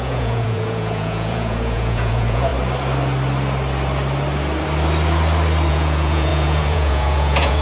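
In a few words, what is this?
loader engine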